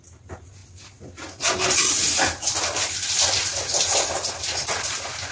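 Hands scrubbing soapy, lathered hair: an irregular rubbing, squishing noise that starts about one and a half seconds in. A single dull thump comes near the end.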